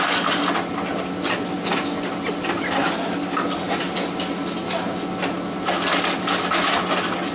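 Tissue-paper packing rustling and crinkling, with small clicks and taps from a clear plastic spider pot being handled, in two busier spells near the start and about two thirds of the way through. A faint steady hum runs underneath.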